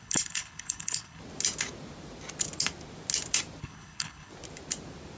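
Light, irregular clicks of a metal test-light probe tip tapping and scraping against the terminals of a plastic drill trigger switch as it is moved from contact to contact.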